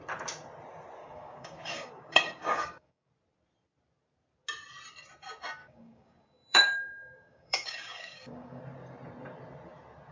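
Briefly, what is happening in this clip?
A spatula knocks and scrapes against a frying pan as eggs are turned in a sizzling masala, giving frequent sharp clicks over a low sizzle.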